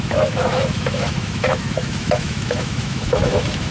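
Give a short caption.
Chopped chilli and garlic frying in oil in a frying pan while a spatula stirs, scraping and tapping against the pan many times, over a steady low rumble.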